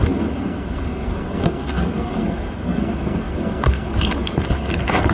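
Paper gift bag, ribbon and tissue handled by hand: rustling and crinkling, with a few sharp clicks and a burst of crinkling near the end. A steady low hum runs underneath.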